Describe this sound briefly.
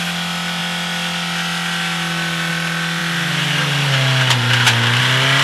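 Volkswagen 2.0 ABA inline four-cylinder engine running with no oil, held at a steady high rev, around 5,000 rpm.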